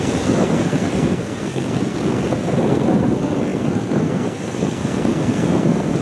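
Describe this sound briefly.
Strong wind buffeting the microphone in gusts, a low rumbling noise.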